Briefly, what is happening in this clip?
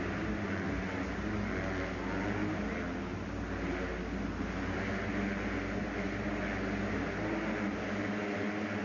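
Motorcycles riding laps inside a steel-mesh globe of death, their engines revving continuously with a wavering, rising and falling pitch.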